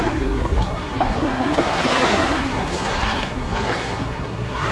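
Small waves washing on a sandy beach, with wind buffeting the microphone.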